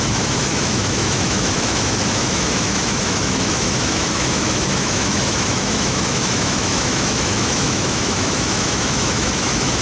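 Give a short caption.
Steady, even hiss of a large indoor diving-pool hall, with no distinct events.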